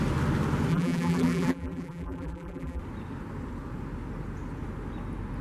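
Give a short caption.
NJ Transit GP40PH-2B diesel locomotive running steadily as its train approaches through switches in heavy rain, a low engine drone under the steady hiss of rain, getting a little louder as it nears.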